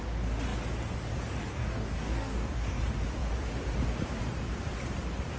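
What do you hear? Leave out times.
Steady rushing noise over a strong low rumble.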